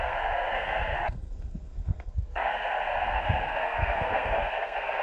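FM receiver hiss from a Baofeng UV-5R handheld's speaker, tuned to the AO-91 satellite downlink on 145.960 MHz with no voice coming through. The hiss cuts out for about a second just before the middle, then returns. Wind rumbles on the microphone underneath.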